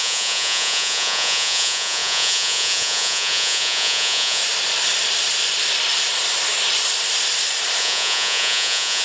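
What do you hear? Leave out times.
Steam locomotive safety valves blowing off: a loud, steady hiss of escaping steam.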